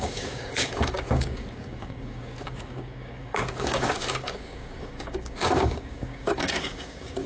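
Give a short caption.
Sharp clicks, knocks and rustles of a circuit board and its wires being worked loose and pulled out of a cordless vacuum's red plastic housing by hand.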